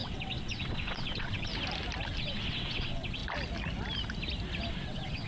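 Many small birds chirping and twittering in quick, overlapping short notes, over a steady low rumble, with a couple of brief clicks.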